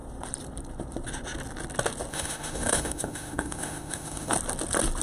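Scissors cutting into a plastic bubble mailer: a few short, sharp snips and crinkles of the plastic, about two, three and five seconds in, the last the loudest, over a steady faint hiss.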